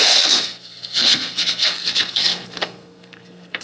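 Transfer tape being pulled off its roll: a loud rasping peel for the first half second or so as the adhesive lets go, then a few short crinkles and rustles of the loose sheet being handled, and one sharp click near the end.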